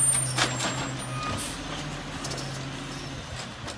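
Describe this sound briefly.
WhiteGMC WX64 garbage truck with an LNG-converted Cummins L10G engine revving hard as its Amrep rail-arm automated side loader lifts a cart and dumps it into the hopper.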